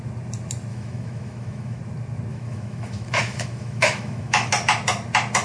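Steady low hum with a run of about ten quick, light clicks and taps from about two and a half seconds in: hands handling the camera setup close to the microphone.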